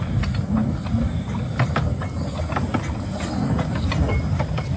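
Small narrow-gauge steam locomotive rolling slowly along the track: a low rumble with irregular clicks and clanks from its wheels and running gear.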